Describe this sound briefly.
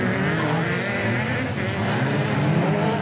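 Several dirt-track race cars (open-wheel buggies and a saloon) running hard, their engines revving up and down as they accelerate, lift and change gear, several engine notes overlapping at once.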